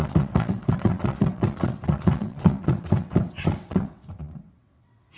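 Toilet paper roll knocking and rattling on its wall-mounted holder as a cat paws at it, a rapid, even run of knocks at about five or six a second that dies away about three and a half to four and a half seconds in.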